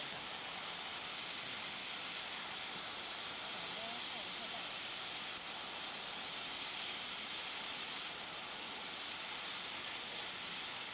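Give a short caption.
Fiber laser cutting machine running with a steady, unchanging high-pitched hiss.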